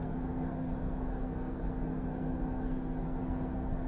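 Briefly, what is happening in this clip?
Replacement engine of an ADL Enviro 400 double-decker bus, heard inside the upper deck, running at a steady, unchanging pitch: a loud, even drone with a strong steady hum.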